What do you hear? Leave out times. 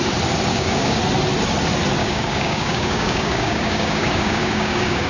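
Motorcycle engines running as bikes ride past in street traffic, their pitch rising and falling as they pull away and slow.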